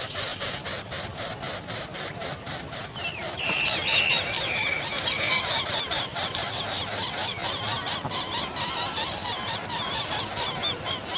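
High-pitched animal squeaking and chirping: a fast even pulsing of about four beats a second at first, then from about three and a half seconds in many short squeaky notes sliding up and down.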